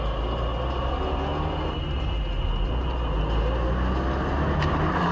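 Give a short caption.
Engine and road noise heard from inside a car as it pulls away from almost a standstill and speeds up to about 70 km/h. It grows gradually louder as the speed rises.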